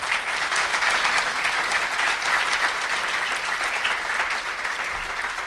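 Audience applauding: many hands clapping together, fading slowly near the end.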